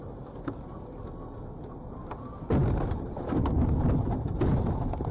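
Steady road rumble inside a vehicle's cab. About two and a half seconds in, a sudden loud thud is followed by a couple of seconds of heavy jolting rumble and clatter as the vehicle runs off the road into a snow bank.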